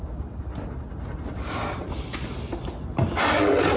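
Wood being worked by hand with a scraping or rasping stroke: a faint stroke about two seconds in, then a louder one that starts sharply near the end.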